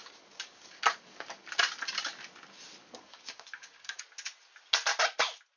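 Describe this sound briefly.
Metal tools, sockets and bolts clinking and clicking against a Borg-Warner T56 transmission as it is taken apart by hand, in irregular clusters of sharp knocks with a few quick runs of clicks.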